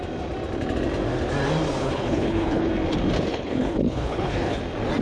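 Dirt bike engines running and revving, the pitch rising and falling as the throttle changes.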